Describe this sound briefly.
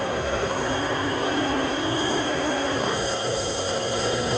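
SawStop table saw with a dado stack running at full speed through a test cut in a piece of ash.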